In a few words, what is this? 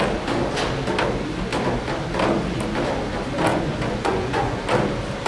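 knocking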